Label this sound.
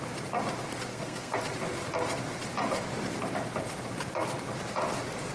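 drill bit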